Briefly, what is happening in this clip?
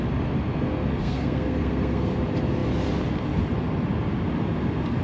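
Steady low rumble and hiss of a boat sitting on fast-moving river water.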